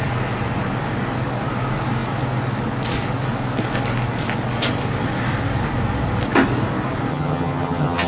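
A steady low rumble and hum, like nearby traffic or a motor, with a few brief crackles and one short upward squeak about six seconds in as clear plastic stretch film is pulled and wrapped around a folded stroller.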